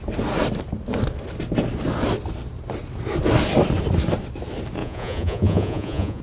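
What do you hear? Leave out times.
Rag wet with rubbing alcohol wiping the painted truck bed: a few soft rubbing swishes at uneven intervals.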